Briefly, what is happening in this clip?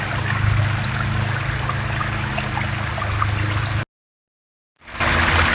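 Water trickling and splashing over a small stacked-stone backyard waterfall, a steady rush with a faint low hum underneath.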